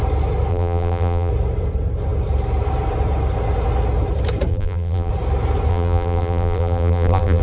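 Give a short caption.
Inside a semi-truck cab while driving: the diesel engine and road rumble drone steadily and low.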